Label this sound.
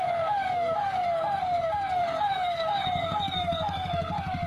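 police siren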